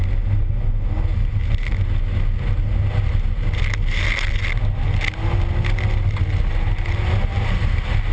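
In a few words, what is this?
car engine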